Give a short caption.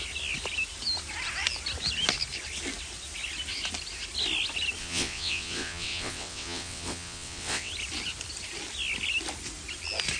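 Burchell's (plains) zebra grazing.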